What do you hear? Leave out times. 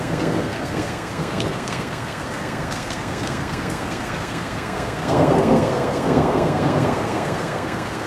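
Heavy rain falling steadily.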